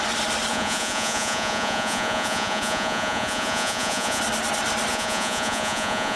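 Cotton rag rubbing stain into a small wooden cylinder case: soft swishing wipes, with a run of quick short strokes about halfway through. A steady hum runs underneath.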